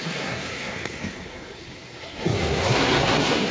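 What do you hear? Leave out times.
Small waves washing onto a pebble shore.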